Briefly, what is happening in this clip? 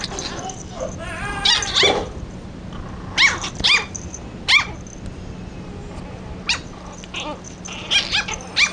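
Two Yorkshire terrier puppies play-fighting, letting out short high-pitched yips and little barks, a dozen or so scattered through.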